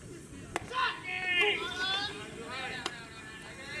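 A pitched baseball smacks into the catcher's mitt with a sharp pop just under a second in, followed by drawn-out shouts from men on the field and another sharp click about three seconds in.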